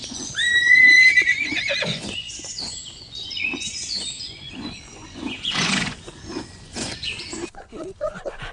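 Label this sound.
horse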